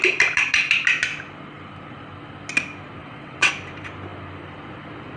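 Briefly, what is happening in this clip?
A fork beating an egg in a small ceramic bowl.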